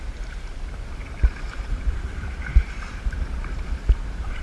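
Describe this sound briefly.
Wind rumbling on the camera microphone and water splashing against a kayak's hull as it is paddled through choppy sea, with a few dull knocks.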